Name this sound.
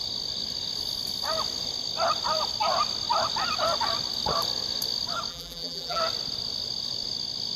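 hound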